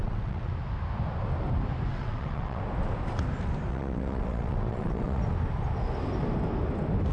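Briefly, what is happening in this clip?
Wind buffeting the microphone, with tyre and street noise, from a bicycle riding along a city street.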